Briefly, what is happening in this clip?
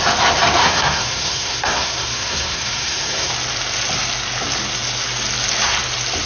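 Kingfish slices frying in a thick masala gravy, sizzling steadily in the pan, while a wooden spatula stirs and scrapes through the gravy in three spells. A few sharp knocks of the spatula against the pan stand out.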